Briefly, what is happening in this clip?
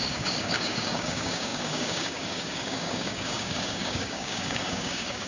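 Power wheelchair driving over interlocking paving stones: a steady rumble and rattle of the tyres and casters on the pavers, with a few light clicks. No grinding comes from the reduction gearboxes, freshly topped up with lithium grease.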